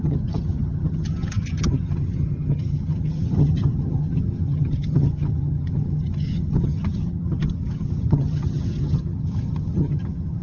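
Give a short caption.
Honda Ridgeline's V6 engine heard from inside the cab, running at part throttle while the truck is towed through deep snow.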